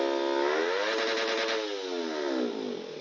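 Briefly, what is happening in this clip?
Yamaha R25's 250 cc parallel-twin engine running through an aftermarket full-system chrome exhaust: it idles steadily for about half the time.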